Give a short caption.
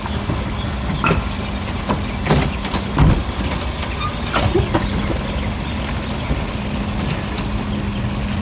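A scuffle against a parked sedan: a series of sharp knocks and thumps on the car's body and open door.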